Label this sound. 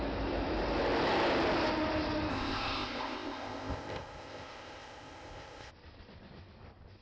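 freight train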